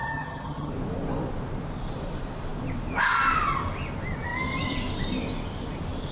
Scarlette Manor Way, London, UK - Fox Calls - Brockwell Park
A recording made overnight from my balcony window recording the foxes in Brockwell Park calling, January 2020. It was a calm evening, very little wind. There was some great fox vocalisations in this, recorded using a sony PCMD100 in a rycote blimp.
15 January, 03:00